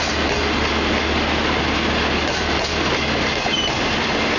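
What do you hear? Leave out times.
25K passenger coaches of a departing train rolling past a station platform, with a steady rumble of wheels on rail and a constant low hum. Brief high wheel squeals come several times.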